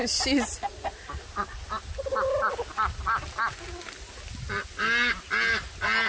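Domestic ducks quacking: a few calls near the start and a quick run of calls near the end, mixed with the calls of chickens.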